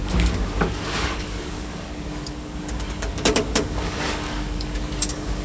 we return, lift
lift, 21/03/2009